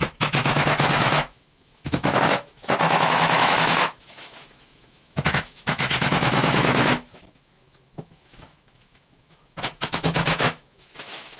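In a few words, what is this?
power tool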